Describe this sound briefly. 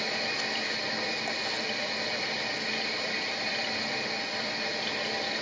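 Shaving brush working shaving cream into a lather in the palm: wet, crackly brushing that swells in brighter spells. Under it runs a steady background hiss and hum.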